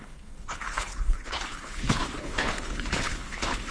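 Footsteps of someone walking on a rough, stony mine-tunnel floor, about two steps a second, starting to come through clearly a little under a second in, over a low steady rumble.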